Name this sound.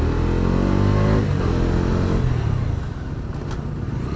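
motorcycle engine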